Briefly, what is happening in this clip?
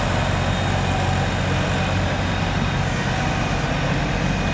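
LS compact tractor's diesel engine running at a steady speed as it back-blades snow with its front loader.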